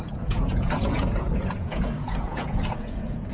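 Low, uneven rumble with scattered sharp knocks and clicks aboard a small fishing boat.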